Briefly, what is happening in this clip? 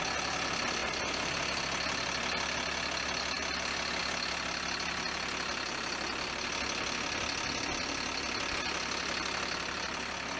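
Caterpillar C7 7.2-litre inline-six turbo diesel idling steadily.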